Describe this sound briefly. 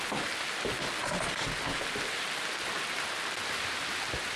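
Paper being handled and rubbed by hand on an inked linocut block, in a few short rustling bursts.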